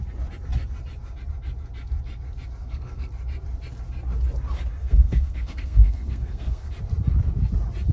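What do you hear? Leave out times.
A dog panting steadily inside a vehicle cabin, over the low rumble of the Ford Bronco crawling slowly over rough ground.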